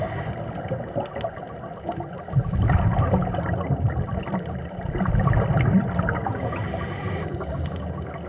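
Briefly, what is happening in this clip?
Underwater scuba breathing.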